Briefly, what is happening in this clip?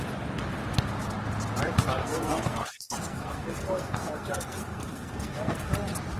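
A basketball bouncing on an outdoor court during a full-court pickup game, heard as sharp thuds at irregular intervals, with players' voices and shouts in the background.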